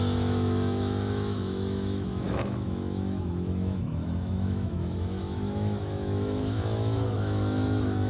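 Loud car engine running at held, nearly steady revs, its pitch dipping slightly midway, with one sharp click about two and a half seconds in.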